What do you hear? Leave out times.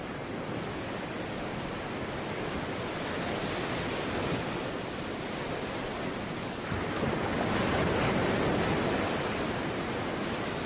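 Surf breaking and washing up a sandy beach.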